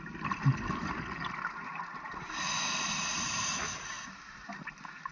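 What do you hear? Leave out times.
Scuba diver breathing through a regulator: a short hiss on each inhalation alternating with a longer rush of bubbles on each exhalation, in a slow cycle of about three breaths.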